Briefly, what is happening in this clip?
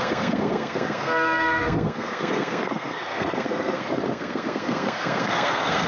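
Semi trucks' diesel engines running as the trucks drive past.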